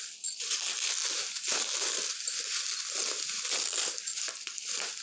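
Plastic bubble wrap crinkling and crackling as it is handled and pulled open by hand, with irregular sharp clicks throughout.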